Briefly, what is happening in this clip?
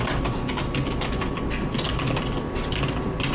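Typing on a computer keyboard: irregular runs of keystrokes broken by short pauses.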